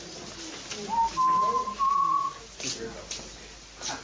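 A person whistling two short held notes near the middle, the first reached by a quick upward slide and the second slightly higher, with faint murmuring voices underneath.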